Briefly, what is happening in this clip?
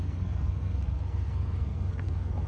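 Steady low rumble of idling diesel engines from parked fire apparatus.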